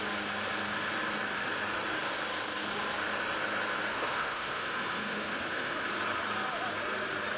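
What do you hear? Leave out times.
Small electric table fan running, its blades giving a steady whirring hiss over a faint motor hum.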